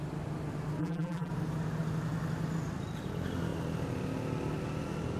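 A motor engine running at a steady hum. A thin high tone joins a little past halfway.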